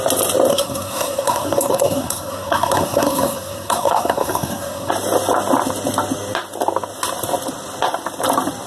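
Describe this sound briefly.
Cut vegetable chunks going into a stainless saucepan of sauce and being stirred with a spoon.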